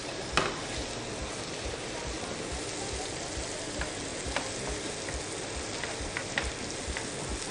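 Sliced sausage and vegetables sizzling steadily in a frying pan as they are stirred with a wooden spatula, with a few sharp clacks of the spatula against the pan.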